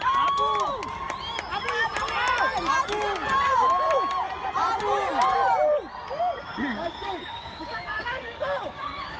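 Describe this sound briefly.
A few people close by shouting and cheering loudly.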